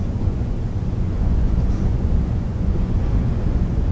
Caleta Maria, Región de Magallanes y de la Antártica Chilena, Chile - storm log - caleta maria storm outside
Inside Caleta Maria hut, storm outside at night, wind W 60km/h
Founded in 1942, Caleta Maria sawmill was the last of the great lumber stablishments placed in the shore of the Almirantazgo sound.
8 March 2019, 05:19